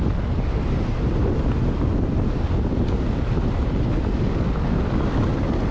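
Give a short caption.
Wind rushing over the microphone of a camera riding along on a mountain bike at speed: a loud, steady noise with a few faint knocks from the bike on the trail.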